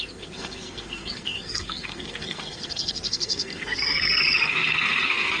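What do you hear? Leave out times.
Wild birds calling at the waterside: series of chirps and short falling whistles.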